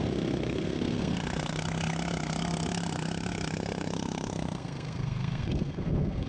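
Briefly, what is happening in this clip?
A racing lawn mower's engine running hard, heard close up, with rattling and knocks as it bounces over a rough grass track.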